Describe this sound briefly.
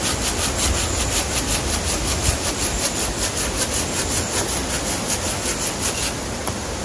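Hand saw cutting through a dead tree branch in quick back-and-forth strokes, in four bouts with short pauses between.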